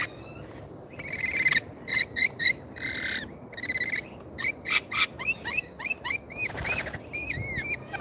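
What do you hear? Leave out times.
Rainbow lorikeets calling: a rapid, almost continuous string of short, shrill screeches.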